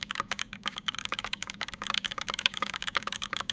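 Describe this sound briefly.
Continuous fast typing on a Kei R2 mechanical keyboard with a brass plate and brass weight, lubed Fierce Girl switches, GMK keycaps and no foam: a dense run of key clacks, broken by a few short pauses.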